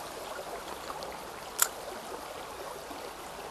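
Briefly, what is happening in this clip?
A shallow stream running steadily over stones, with a few short, sharp clicks scattered through it.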